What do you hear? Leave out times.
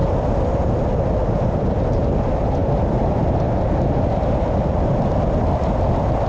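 Car driving at a steady speed: even engine and road noise without change.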